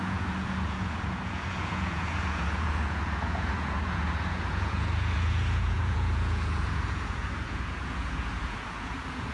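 A motor vehicle's low engine hum, growing louder about halfway through and then fading, over a steady hiss.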